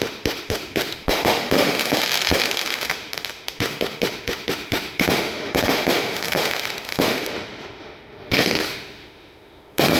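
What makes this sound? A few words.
firework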